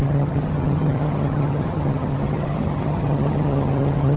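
Single-engine Rockwell Commander piston aircraft flying overhead, its engine and propeller giving a steady, even drone.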